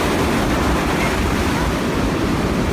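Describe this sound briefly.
Ocean surf breaking and washing up a sandy beach, a steady rush of waves, with wind buffeting the microphone.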